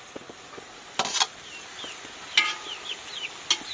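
Chickens cheeping: a run of short, falling chirps through the second half. Over them, a metal basin scrapes and clanks as chopped potato greens are tipped into a cooking pot, loudest about a second in, with sharp clinks a little later.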